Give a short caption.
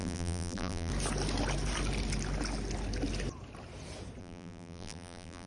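A hooked trout splashing at the water's surface as it is reeled toward the landing net, over a steady low hum.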